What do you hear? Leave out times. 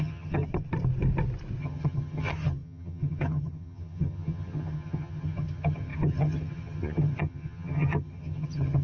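Small boat's motor running with a steady low hum, under frequent sharp knocks and clatter on the boat as a fishing rod is worked at the bow.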